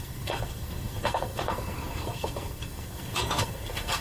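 Scattered small metallic clicks and clinks as a Harley-Davidson fuel pump and filter assembly is worked by hand into the fuel tank opening, with a sharper click a little past three seconds in.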